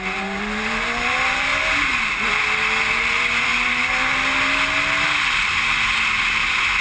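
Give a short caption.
Yamaha R1's inline-four engine pulling away and accelerating.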